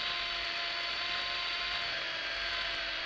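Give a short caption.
MJX F45 single-rotor RC helicopter's motor and rotor running with a steady high whine, heard up close from the helicopter itself.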